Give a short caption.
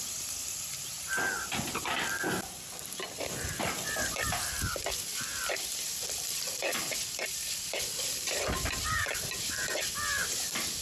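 A spoon scraping and stirring sliced onions, green chillies and crushed garlic frying with a light sizzle in a clay pot.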